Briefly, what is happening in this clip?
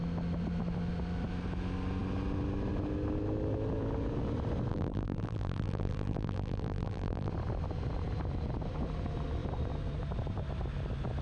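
Kawasaki Z900RS inline-four engine running under way with heavy wind noise on the microphone.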